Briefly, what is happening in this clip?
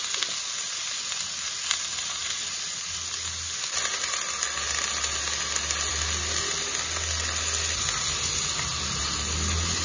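Sliced onion, zucchini and mushrooms sizzling in a nonstick wok, with light clicks of chopsticks against the pan as the vegetables are turned.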